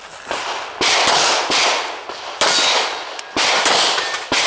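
Glock pistol firing a string of about eight shots at uneven spacing, each a sharp crack with an echo trailing off behind it.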